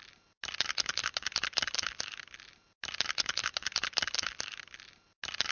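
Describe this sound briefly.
Aerosol can being shaken, its metal mixing ball rattling inside in rapid clicks.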